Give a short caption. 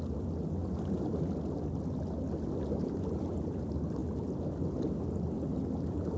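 Steady low underwater rumble picked up through a camera housing, with a faint steady hum beneath it.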